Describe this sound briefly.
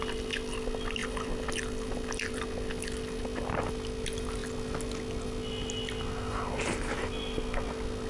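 Close-up chewing and wet mouth clicks of a person eating rice and mutton curry by hand, with many short sharp smacks scattered throughout. A steady low hum runs underneath.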